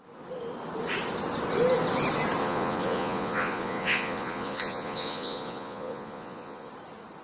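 Outdoor bird ambience: scattered short chirps and soft, low hooting calls over a quiet background, with one sharp click a little before five seconds in; the sound fades out toward the end.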